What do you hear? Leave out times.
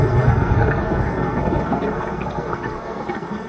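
Scuba diver breathing through a regulator underwater.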